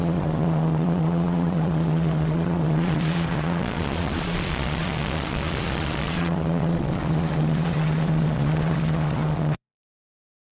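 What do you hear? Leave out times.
A boat's outboard motor running at a steady cruising speed.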